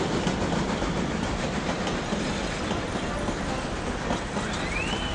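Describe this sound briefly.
Steam train running on the rails: a steady rumble with faint clicking of wheels over rail joints.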